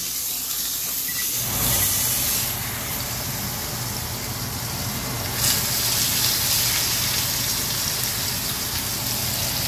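Steaks sizzling in hot oil in a frying pan. The sizzle starts suddenly about one and a half seconds in as the first steak goes in, and grows louder around five and a half seconds in as the second steak is laid beside it. A brief knock near the end.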